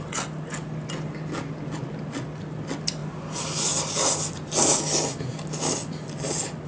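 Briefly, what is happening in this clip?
A person slurping Chapagetti black-bean noodles from a bowl.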